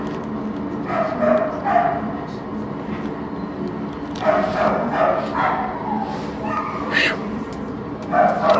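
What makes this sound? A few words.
dog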